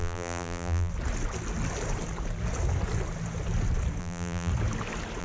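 Wind buffeting the microphone and water lapping as a small inflatable boat moves slowly along under its electric trolling motor, with a low steady hum underneath.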